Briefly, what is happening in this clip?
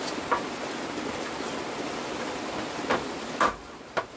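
About eight sharp knocks or chops at irregular intervals over a steady hiss.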